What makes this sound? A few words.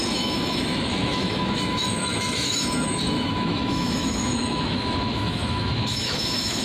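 train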